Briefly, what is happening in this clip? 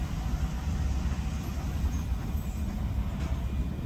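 Diesel freight locomotive's engine running with a steady low rumble.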